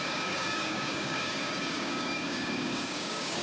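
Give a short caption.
Jet engines running: a steady rushing noise with a thin high whine.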